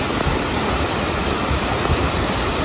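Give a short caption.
Mountain waterfall and stream cascading over boulders: a steady rush of water.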